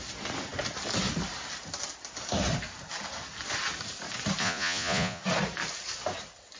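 Rustling and handling of a gift box being unwrapped, with two sharp knocks about a second and a half apart near the start, then scattered rustles and small clicks.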